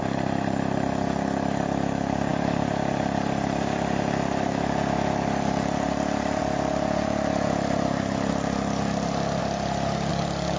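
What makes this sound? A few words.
boat engine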